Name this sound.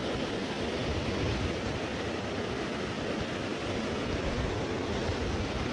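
surf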